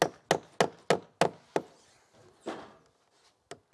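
Claw hammer tapping a small polytop nail through pre-drilled thin plastic capping on a fascia board, in quick light strikes about three a second. The tapping stops a little after halfway, then two more taps come near the end.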